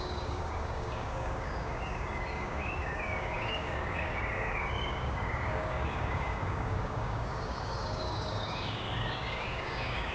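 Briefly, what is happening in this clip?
Male Eurasian blackbird singing.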